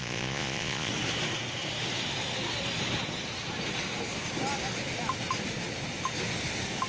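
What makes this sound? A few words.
freight train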